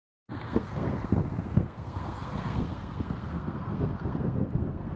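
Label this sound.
wind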